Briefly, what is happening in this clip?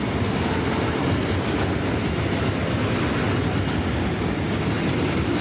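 Freight train of container wagons rolling past with a steady rumble.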